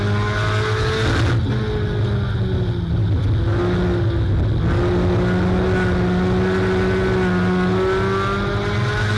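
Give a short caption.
Four-cylinder race car engine heard from inside the car's cockpit at high revs, its pitch dropping as the driver lifts into each turn and climbing again down the straights, several times over.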